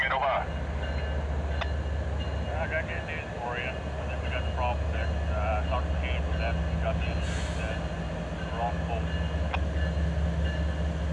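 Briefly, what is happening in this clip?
GE ET44AH diesel locomotive's V12 engine running at a steady low rumble while the train stands waiting at a signal.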